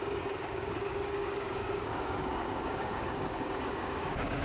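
Tractor engine running steadily, driving the sprayer's diaphragm pump. The sound gets louder all at once near the end.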